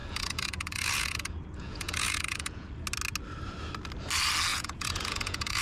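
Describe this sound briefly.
Conventional fishing reel ratcheting in bursts of rapid clicks while a large hooked sturgeon is fought on heavily set drag.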